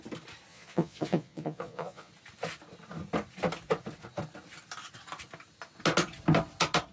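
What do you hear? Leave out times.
Wooden tongue-and-groove sauna boards being handled and knocked into place: irregular clusters of knocks, taps and wooden clatter.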